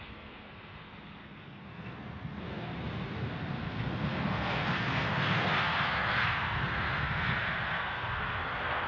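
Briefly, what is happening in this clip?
Jet aircraft passing close by.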